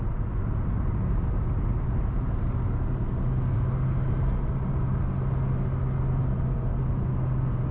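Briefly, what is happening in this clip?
A car's engine and tyre road noise heard from inside the cabin while driving: a steady low engine drone that wavers slightly in pitch, over continuous road rumble.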